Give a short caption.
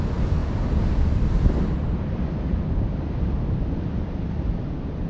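Rough sea waves surging, with wind buffeting the microphone.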